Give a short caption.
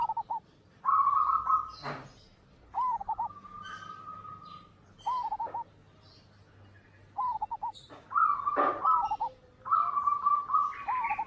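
Zebra dove (perkutut) singing.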